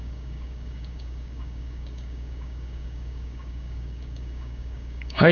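Low steady electrical hum from a home broadcast microphone setup, with a few faint, brief clicks. Near the end a man says "hai" into a headset microphone.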